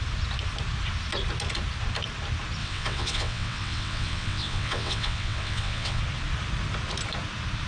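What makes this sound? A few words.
bottle jack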